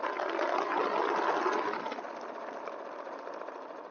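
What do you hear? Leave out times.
Motorcycle engine running during a ride, growing louder and quieter by turns.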